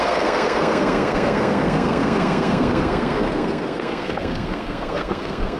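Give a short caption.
Small sea waves washing in over a shingle beach, the rush of water swelling and easing, with wind rumbling on the microphone and a few sharp clicks.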